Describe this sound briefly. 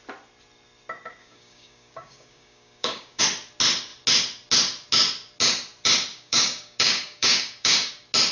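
Hammer tapping on a deep-wall socket to drive a new slip ring down onto a Ford 3G alternator's rotor shaft. A few single taps come first.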